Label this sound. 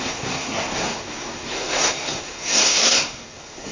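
clothing rustle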